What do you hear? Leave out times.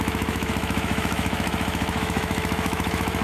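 Yanmar walking tractor's single-cylinder diesel engine running steadily while driving, with a constant whine over the engine note.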